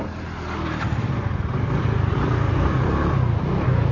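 Scooter engine running steadily at low revs, growing louder about a second in, with road noise.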